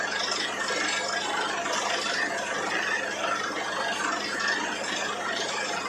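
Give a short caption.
Borewell drilling rig running steadily: a constant engine hum under dense mechanical noise.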